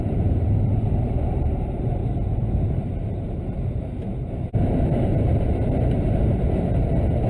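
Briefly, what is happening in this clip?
Steady drone of a BMW F30 330d at Autobahn speed, heard inside the cabin: low tyre, wind and engine noise from its straight-six diesel.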